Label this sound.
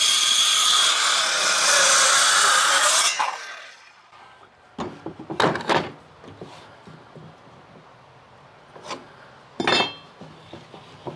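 circular saw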